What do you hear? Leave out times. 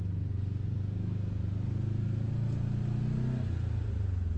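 Side-by-side UTV engine running under throttle, heard from inside the cab.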